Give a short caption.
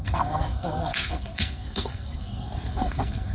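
Chickens clucking softly while feeding, with sharp taps of beaks pecking food from a metal spoon.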